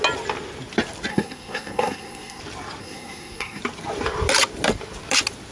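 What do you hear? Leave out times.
Metal cookware clinking: a utensil knocking and scraping against a metal cooking pot and its lid.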